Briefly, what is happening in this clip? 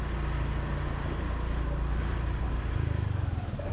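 Motor scooter engine running on the move.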